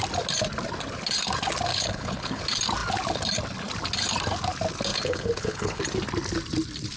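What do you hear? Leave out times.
Cast-iron hand water pump being worked by its long handle.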